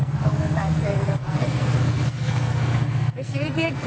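A nearby engine running at idle, a steady low rumble with a fast even pulse, which falls away about three seconds in. Faint voices sound over it.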